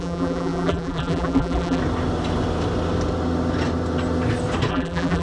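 Excavator's diesel engine running steadily while it digs, heard from inside the operator's cab.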